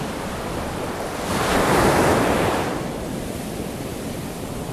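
Small ocean waves washing up on a sandy beach: a wave swells in one and a half seconds in, peaks, and draws back about a second later, leaving a softer steady wash of surf.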